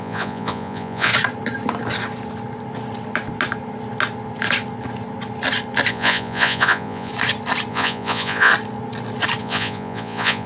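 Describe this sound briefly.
Kitchen knife chopping spring onions on a wooden cutting board.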